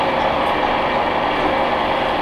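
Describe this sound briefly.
Milling machine with an angle head spinning up.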